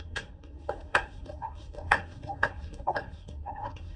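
Hand-pump pressure sprayer being pumped up: a run of quick plastic pump strokes, about two a second, each a sharp click with a short squeak. It is such a terrible noise.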